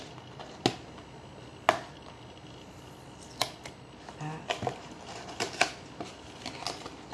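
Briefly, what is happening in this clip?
Paperboard retail box being opened by hand: tape picked and peeled from an end flap and the flap pulled open.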